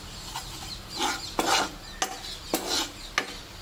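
Steel spoon scraping and stirring flour into melted butter in a nonstick pan, in a run of short strokes about a second in and onward.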